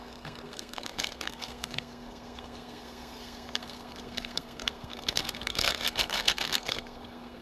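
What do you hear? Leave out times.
Foil sachets of instant rice porridge crinkling and rustling as the powder is shaken out into a wok of simmering broth.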